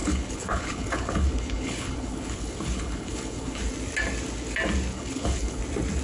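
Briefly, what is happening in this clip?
Rice frying with shrimp and onion in a pot, sizzling quietly while it is stirred, with a few sharp clicks of the utensil against the pot. The rice is being toasted in the oil before the water is added.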